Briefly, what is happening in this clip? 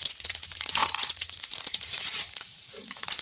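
Battered fritters sizzling in hot oil in a wok.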